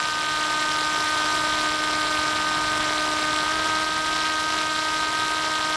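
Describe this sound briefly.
Onboard sound of an FPV model aircraft's motor and propeller running steadily in flight: a high, even whine over a hiss of rushing air.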